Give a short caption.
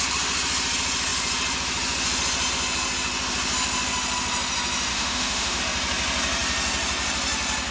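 Engine-driven band sawmill running steadily, its engine humming under the hiss of the blade ripping through a sengon log.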